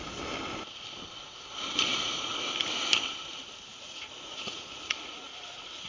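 Snowboard sliding and scraping over snow, with a louder scraping stretch about one and a half to three seconds in and a few sharp clicks later on.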